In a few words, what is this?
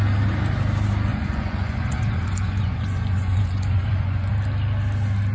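engine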